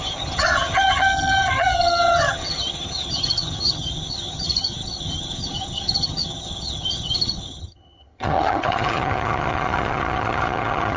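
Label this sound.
rooster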